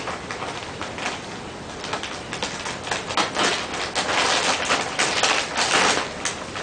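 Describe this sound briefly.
A white mailer bag being torn and pulled open by hand.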